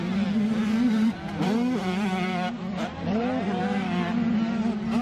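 Motocross dirt bikes running on the track, their engines revving up in rising sweeps every second or two as riders accelerate, over a steady engine drone.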